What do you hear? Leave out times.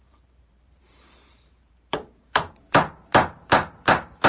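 Hammer tapping a wide oak wedge into the slotted top of a hickory handle to lock a cross peen hammer head on it.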